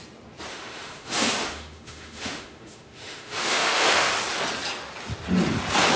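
Crumpled brown packing paper rustling and crackling as it is rummaged through and pulled out of a cardboard box, in several bursts, the longest about three seconds in.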